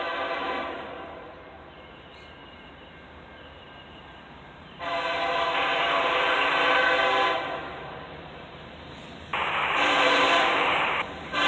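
Norfolk Southern locomotive air horn sounding the grade-crossing signal as the train approaches: the tail of a long blast, then a long blast, a short one, and a final long one that is still sounding at the end. Each blast is a chord of several steady notes.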